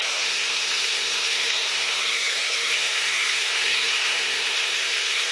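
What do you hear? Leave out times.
Cordless hammer drill boring into granite.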